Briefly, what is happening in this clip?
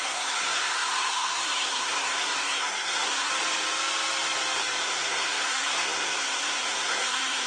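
Makita chainsaw cutting steadily through a green cherry log, slicing off a slab.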